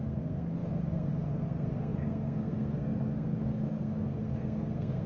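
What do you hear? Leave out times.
A steady, low engine hum running without change.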